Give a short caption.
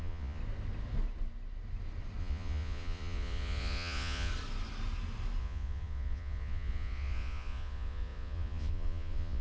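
Steady low rumble of a car driving on a city road, engine and tyre noise.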